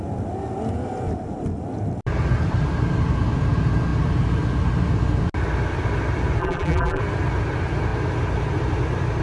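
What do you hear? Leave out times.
Motorhome engine and road noise heard inside the cab as it drives slowly across a parking lot, the engine pitch wavering up and down.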